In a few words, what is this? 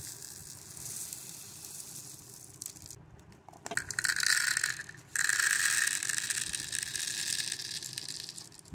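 beads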